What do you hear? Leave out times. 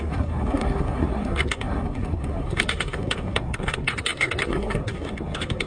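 Strong gusting wind of about 20 mph rumbling on the microphone, with choppy water splashing against a canoe's hull in short crackles.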